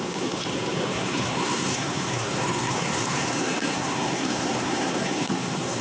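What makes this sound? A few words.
switch clicks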